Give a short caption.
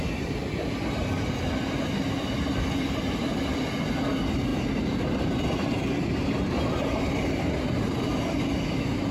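Freight train wagons loaded with steel rolling steadily past on the track, a continuous noise of steel wheels running on the rail.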